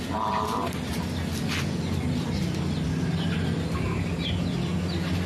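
Farmyard poultry calling: one loud call of about half a second near the start, then scattered fainter short calls and clicks over a steady low hum.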